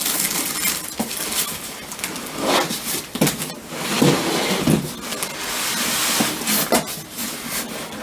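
Cardboard box flaps and paper packing being handled: rustling and scraping with scattered knocks, the sharpest knock about four seconds in.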